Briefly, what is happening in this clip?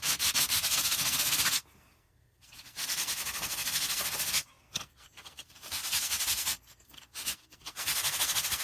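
A carved wooden bait blank rubbed by hand on a sheet of coarse sandpaper.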